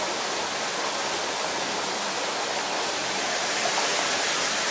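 Steady rushing of flowing stream water, like a small waterfall or rapids.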